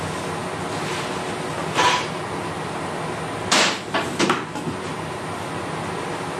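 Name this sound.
mini bike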